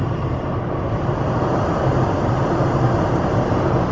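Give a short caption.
Road noise inside a moving car: a steady low rumble from engine and tyres.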